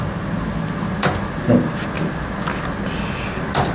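Scattered computer keystrokes and clicks over a faint steady hum: a few light taps, a sharp click about a second in followed by a duller knock, and a sharp double click near the end.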